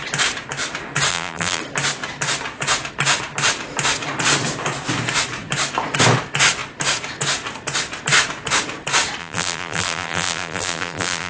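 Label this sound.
spray bottle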